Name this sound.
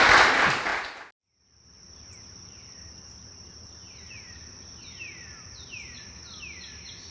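applause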